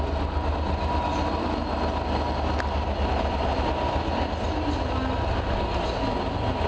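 Diesel freight locomotive passing at speed with a train of hopper wagons: a steady low engine drone, then the wagons rolling past with wheel clatter and a thin steady whine. There is one sharp click about two and a half seconds in.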